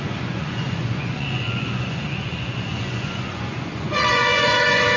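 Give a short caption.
Steady road traffic noise.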